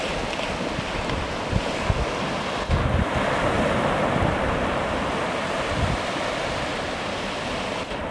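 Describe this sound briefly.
Sea surf breaking and washing in steadily, with wind rumbling on the microphone in short gusts.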